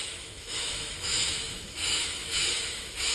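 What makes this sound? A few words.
steam locomotive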